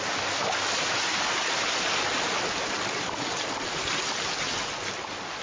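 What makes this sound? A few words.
stream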